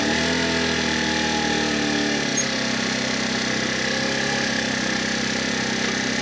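Small 49cc four-stroke engine of a 2023 Wolf Islander scooter idling just after being started, its pitch shifting a little in the first few seconds before settling to a steady idle.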